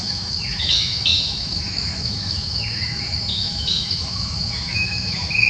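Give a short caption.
Steady, high-pitched insect chorus like crickets.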